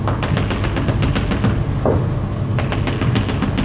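Chalk tapping on a blackboard in quick runs of short, sharp taps as a row of small dashes is drawn along a plot axis: about a dozen taps in the first second and a half, then another run of taps after a brief pause.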